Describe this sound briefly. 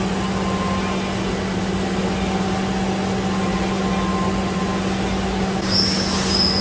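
Spindle of a Mazak Variaxis i-700 5-axis machining center running steadily, a constant hum with one strong low tone.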